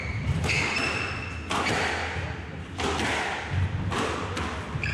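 Squash rally: the ball is struck by rackets and smacks off the court walls with sharp thuds about a second apart, while the players' shoes squeak on the wooden floor.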